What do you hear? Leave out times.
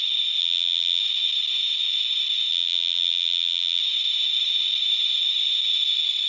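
Inspector Alert Geiger counter clicking rapidly.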